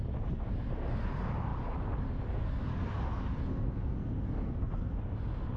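Steady rush of wind buffeting the microphone while riding fast along an open road, with road and vehicle rumble underneath.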